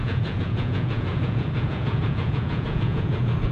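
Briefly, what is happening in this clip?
Steam-hauled passenger train passing close below at speed.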